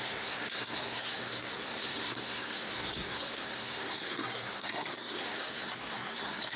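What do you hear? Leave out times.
Steady rain falling on wet concrete paving stones.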